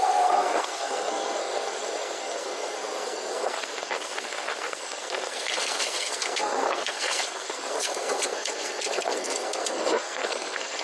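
Steady outdoor hiss, with a brief falling whine at the start. From about five and a half seconds in come many sharp metallic clinks and rattles of a steel tie-down chain being handled on the trailer deck.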